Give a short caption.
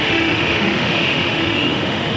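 Boeing 777 jet engines whining at low thrust as the airliner taxis and turns.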